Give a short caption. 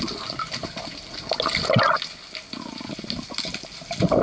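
Underwater ambience picked up by a diver's camera: a faint, constant crackle of small clicks and ticks.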